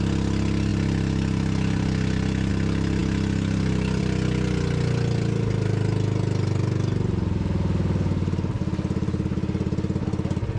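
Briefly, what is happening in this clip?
Outrigger boat's engine running steadily under way, its pitch shifting slightly a few times.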